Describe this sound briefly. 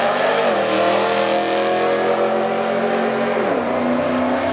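Modified Ford SVT Lightning's supercharged 5.4-litre V8, fitted with a 2.3-litre Whipple supercharger, long-tube headers and a 3-inch exhaust, launching at full throttle in a quarter-mile drag run.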